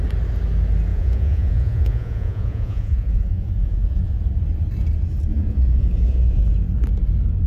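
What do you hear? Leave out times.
A car running, a heavy low rumble that swells and eases, with scattered clicks and knocks over it.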